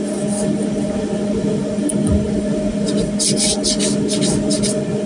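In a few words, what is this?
hand wheel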